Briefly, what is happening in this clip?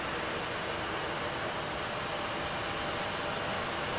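Steady rush of ventilation air and equipment fans in a parked Boeing 767-300F's cockpit.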